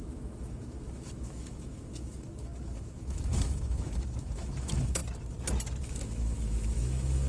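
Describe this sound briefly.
Car engine running while driving, heard from inside the cabin as a steady low hum with light clicks and rattles now and then.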